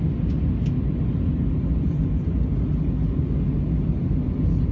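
Steady low rumble of engine and airflow noise inside the cabin of an Airbus A319 airliner in flight.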